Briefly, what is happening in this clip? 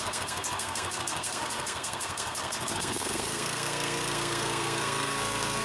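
Kawasaki FC420V 14 hp single-cylinder engine on a Scag walk-behind mower being started: a couple of short strokes.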